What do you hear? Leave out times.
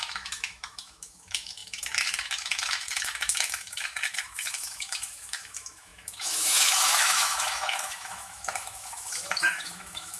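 Hot oil sizzling in a metal kadhai as diced potatoes and peanuts fry.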